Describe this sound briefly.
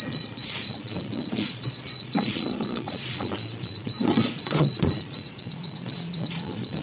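Irregular clicks and knocks of hands fitting plastic parts inside a twin-tub washing machine, over a steady high-pitched whine.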